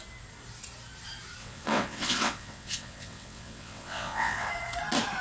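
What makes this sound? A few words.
metal parts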